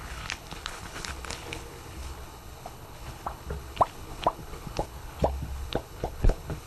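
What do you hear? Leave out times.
Leather motorcycle gloves rubbed, squeezed and creased together close to a microphone.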